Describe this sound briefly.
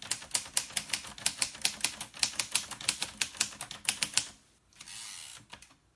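A 1947 Royal Quiet De Luxe manual typewriter being typed on: rapid runs of keystrokes broken by short pauses.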